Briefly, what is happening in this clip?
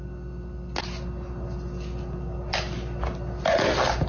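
Spices being shaken and tapped from packets into a plastic mixing bowl: a few soft isolated taps and rustles.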